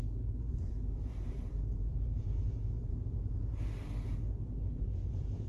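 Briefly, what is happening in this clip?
Traction elevator car travelling in its shaft: a steady low rumble.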